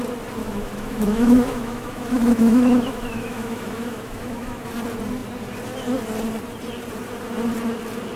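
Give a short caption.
Many honey bees buzzing at a hive entrance as they take off and land: a steady, wavering drone that swells louder several times.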